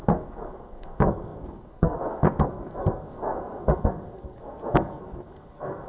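Distant artillery explosions over a city: about a dozen booms in quick, irregular succession, each with a low rolling echo.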